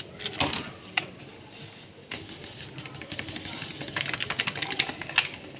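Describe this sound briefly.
Dry yeast being shaken and tapped out of a small sachet onto flour, heard as quiet bursts of fast, light ticking that come and go.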